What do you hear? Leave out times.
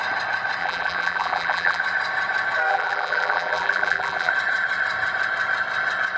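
Diesel locomotive sound running steadily.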